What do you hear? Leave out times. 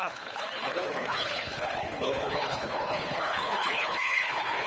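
Basketball sneakers squeaking repeatedly on a hardwood gym floor during play.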